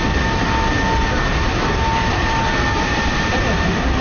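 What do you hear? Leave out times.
Steady city street noise with a heavy low rumble and a constant thin high whine over it.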